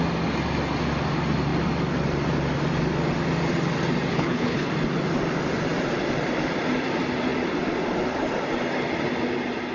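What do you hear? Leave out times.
DB class 218 diesel-hydraulic locomotive passing close by under power.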